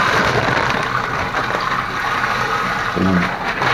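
Rice grains pouring out of a plastic bag into a plastic drum, a steady hiss that stops about a second in. After it, faint crinkling of the emptied plastic bag.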